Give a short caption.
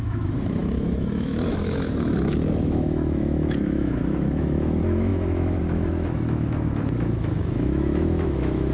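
GR2 enduro motorcycle engine running under way, its revs rising and falling, with scattered clatter and clicks.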